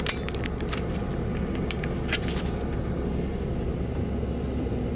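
Car driving along a narrow road, heard from inside the cabin: a steady low rumble of engine and tyres, with a few sharp light clicks in the first three seconds.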